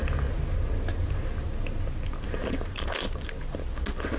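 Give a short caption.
Close-miked biting and chewing of Nik-L-Nip wax bottle candy, with many irregular sharp snaps as the wax is bitten.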